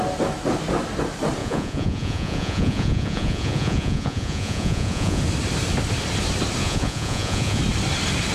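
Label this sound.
steam train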